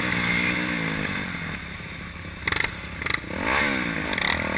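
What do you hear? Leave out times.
Yamaha YZ250F four-stroke single-cylinder dirt bike engine heard from on the bike, revving up and falling back again and again as the throttle opens and closes and the gears change.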